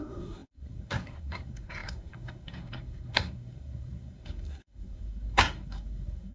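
Handling sounds of thin crepes being laid on and straightened on parchment paper: scattered light taps and clicks at irregular intervals over a faint low hum.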